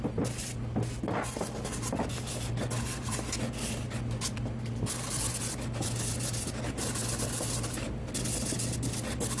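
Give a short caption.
Sandpaper rubbed by hand along the edges of a wooden box, breaking its sharp corners: faint, irregular rasping strokes with occasional light knocks as the box is handled, over a steady low hum.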